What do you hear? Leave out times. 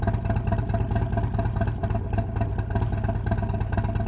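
Harley-Davidson Road King Special's Milwaukee-Eight 107 V-twin idling steadily through a Fuel Moto Jackpot 2-1-2 head pipe and Street Outlaw mufflers, with no revs.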